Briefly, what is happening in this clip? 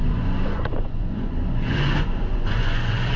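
Demolition derby car's engine heard from inside the cab, its pitch rising and falling as it revs up and down.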